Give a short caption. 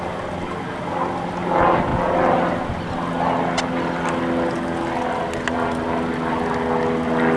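Propeller engine of a single-engine high-wing light airplane droning steadily as it flies overhead.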